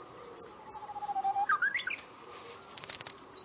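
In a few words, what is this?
bird chicks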